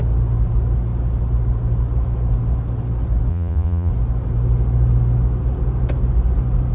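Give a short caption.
Car driving along a road, heard from inside the cabin.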